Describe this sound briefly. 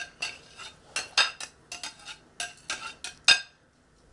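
Metal spoon scraping and knocking mashed peas off a plate into a stainless-steel mixing bowl.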